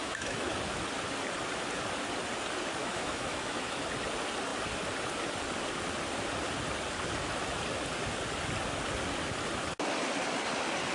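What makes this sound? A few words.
stream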